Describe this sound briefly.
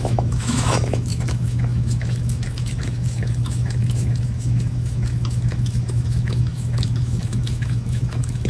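Small dog eating soft food from a stainless steel bowl: faint chewing and lapping with many small clicks, over a steady low hum.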